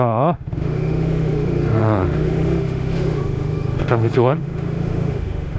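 Motorcycle engine running steadily while being ridden, heard close up, with short bursts of the rider's talk over it.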